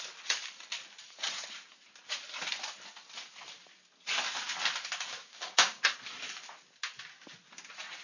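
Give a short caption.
Irregular crunching and scuffing of footsteps and movement, mixed with rubbing and knocking against the phone's microphone as it is carried.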